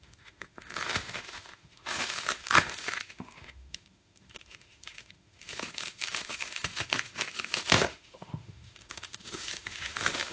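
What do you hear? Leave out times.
Mylar emergency blanket being unpacked and unfolded: irregular bursts of crinkling, crackling thin metallised plastic foil.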